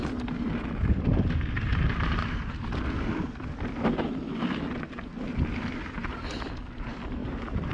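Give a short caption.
Mountain bike riding fast down a dirt singletrack. The tyres rush over the dirt and the bike rattles and knocks over bumps, with wind noise on the action camera's microphone.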